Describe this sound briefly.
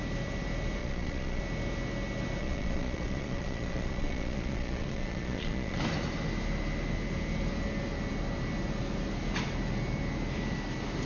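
Inclined bag-loading belt conveyor running.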